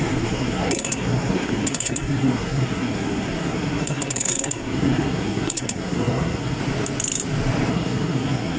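Ratchet wrench clicking in about five short spells as it turns a four-cylinder engine's crankshaft by hand at the crank sprocket bolt, bringing the timing marks into line.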